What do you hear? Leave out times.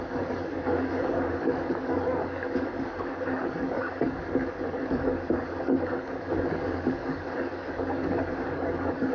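Water rushing and splashing along a Weta trimaran's hull and float as it sails fast through chop, with spray striking at irregular moments on top of a steady rush.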